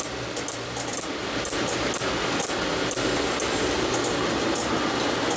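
Block-detection relays clicking over and over at an uneven rate as each wagon of an N gauge freight train reflects the infra-red sensor beam, with the faint steady running hum of the model train on the track beneath. The clicks thin out near the end as the last wagons clear the sensor.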